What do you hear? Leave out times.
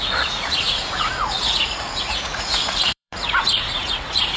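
A chorus of many birds chirping and calling, with dense short chirps throughout. It breaks off for an instant several times.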